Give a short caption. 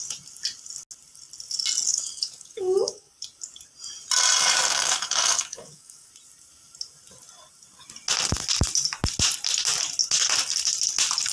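Popcorn kernels sizzling in hot oil in a non-stick pan, with a wooden spatula scraping and stirring them.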